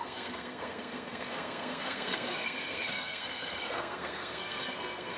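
Class 37 diesel locomotive 37905 (D6838), Ruston-engined, approaching slowly over pointwork: a steady engine rumble under a high wheel squeal that builds from about one and a half seconds in. The low rumble falls away near the end.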